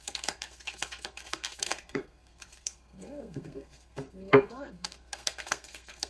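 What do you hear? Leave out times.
A thick deck of round tea-leaf cards being shuffled by hand: quick runs of crisp, rapid card clicks in two spells.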